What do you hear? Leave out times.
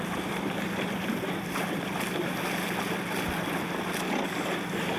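Wind buffeting the microphone and choppy water splashing around a boat, over a steady low hum, with a few faint knocks.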